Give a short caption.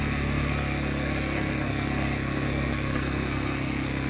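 ATV engine running at a steady, even pace while the quad rides along a dirt trail.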